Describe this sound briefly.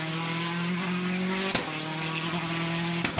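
Citroën C4 WRC rally car's turbocharged 2.0-litre four-cylinder engine revving hard up and down through the gears as the car is driven fast past on tarmac, its pitch rising and falling over and over. A few sharp cracks cut through the engine note.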